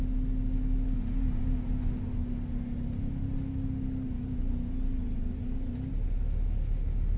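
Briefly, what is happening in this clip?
A Stagecoach London bus's diesel engine running as the bus drives, heard from inside the saloon, with a burst turbo exhaust.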